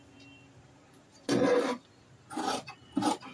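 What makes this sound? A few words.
scissors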